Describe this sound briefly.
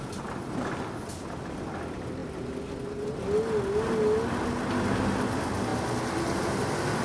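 Running sound of a 1989 Nissan Diesel P-U33L city bus's diesel engine while the bus is under way. The engine drones steadily.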